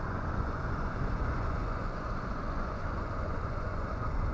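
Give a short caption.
Yamaha Lander 250 single-cylinder motorcycle riding at a steady cruising pace, heard from a helmet-mounted camera. Steady low wind rumble on the microphone, with a faint engine tone that wavers slightly with the throttle.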